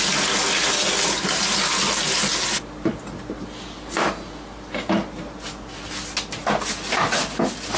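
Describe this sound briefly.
Kitchen tap with a swivel spray head running into a stainless steel sink while lettuce is washed and torn under it, with scattered clatters.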